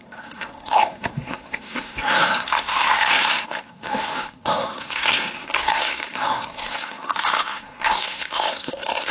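Crunching bite into a crispy fried crepe cone filled with fried shrimp, a sharp snap about a second in, followed by loud, crunchy chewing in uneven bursts.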